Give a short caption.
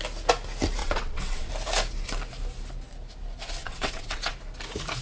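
A cardboard product box being opened and unpacked by hand: rustling and scraping of cardboard and paper packaging, with scattered sharp clicks and light knocks as pieces are lifted out and set down.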